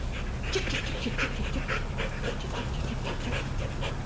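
A dog panting quickly and rhythmically, about four breaths a second.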